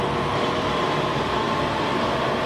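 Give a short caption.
Two-colour stack-type flexo printing press running steadily, its rollers and drive turning as the printed web feeds through, a constant mechanical noise with a faint steady hum.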